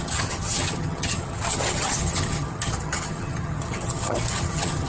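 Coloured card pages of a handmade pop-up book being opened and turned by hand: faint rustles and scrapes of stiff paper, with one sharper tap about four seconds in.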